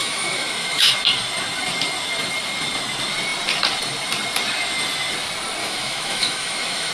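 A few sharp clicks and knocks of handling, the loudest two close together about a second in and fainter ones later, over a steady hiss with a faint high whine.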